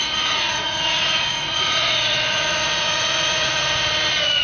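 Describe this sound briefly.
Radio-controlled helicopter in flight: a steady high-pitched whine from its rotor and drive that shifts a little in pitch as it manoeuvres.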